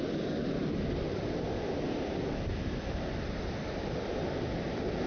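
Steady rush of water released through a dam's spillway gates, with wind buffeting the microphone.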